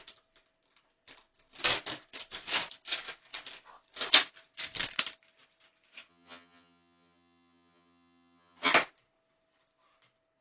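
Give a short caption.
Handling noise from gloved hands working a cardboard trading-card hanger box and a plastic card holder.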